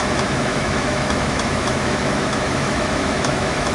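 Steady low hum and hiss of background noise, with a few faint ticks scattered through it.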